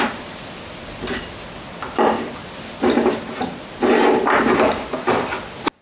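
Wooden knocks and clunks as a loose board and a wooden peg are handled and set down on a wooden workbench top: about half a dozen separate knocks, the sharpest about two seconds in and a quick cluster about four seconds in. The sound cuts off suddenly near the end.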